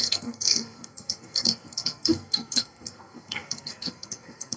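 Refined cooking oil poured into an aluminium pot on a stove, with many irregular small clicks and pops.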